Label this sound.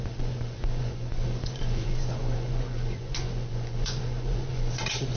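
metal contacts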